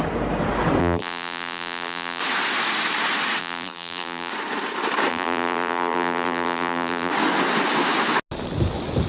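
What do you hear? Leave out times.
Thunderstorm in heavy rain with close lightning strikes.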